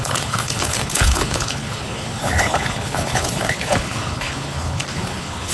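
Cardboard packaging and a plastic bag being handled: a quick run of crinkling and rustling clicks, a single knock about a second in, then quieter rustles.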